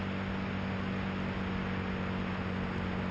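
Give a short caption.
Vehicle engine heard from on board at road speed over heavy road and wind noise.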